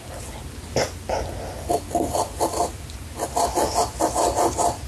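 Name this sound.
knife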